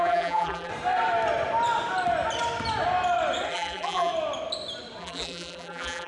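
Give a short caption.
Live sound of a basketball game in a large gym: the ball bouncing on the hardwood floor, sneakers squeaking in short pitched chirps, and the voices of players and spectators echoing in the hall. The crowd noise swells several times.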